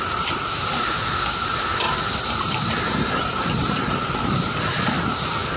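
A chorus of many cicadas calling together: a steady, high-pitched drone with a constant lower whine beneath it.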